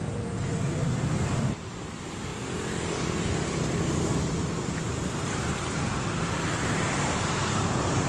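Road traffic noise: a steady wash of passing vehicles. It drops suddenly about one and a half seconds in, then builds back up and stays steady.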